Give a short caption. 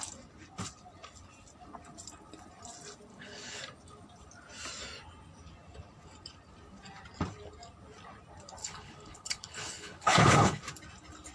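Someone eating rice by hand: fingers squishing and mixing rice with curry on a plastic plate, with wet mouth clicks and smacks while chewing.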